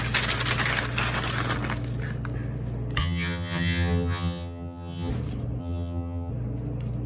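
Parchment paper rustling and crinkling as it is gathered up and folded into a funnel, with dry beef bouillon pieces sliding along it, and a few faint taps around the middle.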